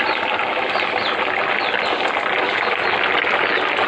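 Bayberries boiling hard in sugar syrup in an open metal pot, a steady dense bubbling with many small pops and crackles.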